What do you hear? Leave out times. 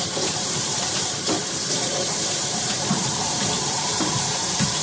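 Bathroom sink faucet running steadily, with occasional light knocks and wiping of a sponge on the countertop around it.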